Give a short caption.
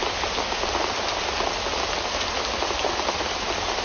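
Steady rain falling, a dense even patter of many small drops without let-up.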